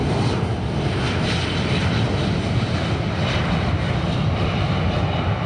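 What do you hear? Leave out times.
Boeing KC-135 Stratotanker's four CFM F108 turbofans at takeoff thrust through the takeoff roll and liftoff: a loud, steady jet rush with a high fan whine over it.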